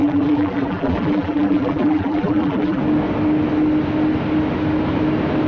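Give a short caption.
Boeing 787-9 airliner on the ground at pushback, its engines running: a steady whine that creeps slowly up in pitch over a broad rumble.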